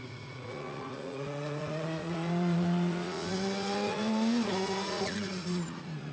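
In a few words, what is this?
race car engine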